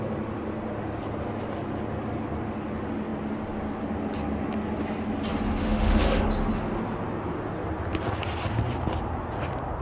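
Hydraulic elevator cab running with a steady low hum that fades out about four and a half seconds in. Just after, the doors slide open with a louder low rumble, followed by footsteps on concrete near the end.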